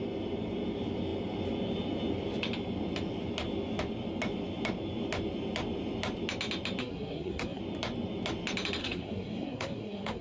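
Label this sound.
hammer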